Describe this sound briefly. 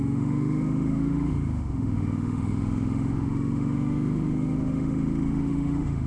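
Honda Fury's V-twin motorcycle engine accelerating through the gears, its pitch rising steadily.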